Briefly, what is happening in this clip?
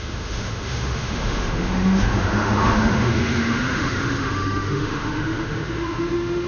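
Road vehicle sounds.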